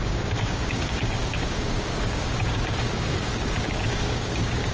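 Typing on a computer keyboard: an uneven run of quick key clicks with short pauses between bursts.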